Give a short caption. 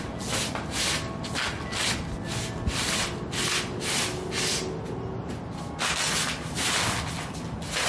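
Sheepskin Ugg boots stomping on loose magazine pages over concrete.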